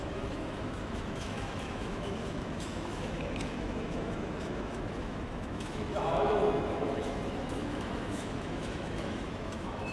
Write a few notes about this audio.
ideling at Graz main station, had to wait 4h for my train to Slovenia. ambience at the station hall. (tech: SD702, Audio Technica BP4025)